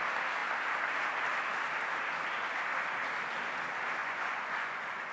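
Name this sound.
applause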